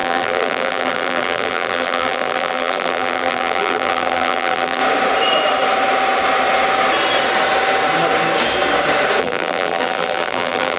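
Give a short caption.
BGA rework station running on a laptop motherboard: a steady rush of air from its heater blower and fans.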